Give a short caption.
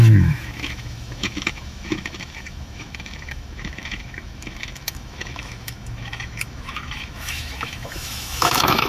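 Crunchy coated peanuts being chewed with the mouth closed, a scatter of small crunching clicks.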